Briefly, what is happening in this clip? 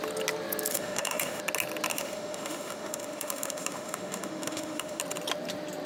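Light, irregular clicks and small metallic rattles of crimped wire connectors being fitted and screwed down on a VFD's motor terminals, over a faint steady hum.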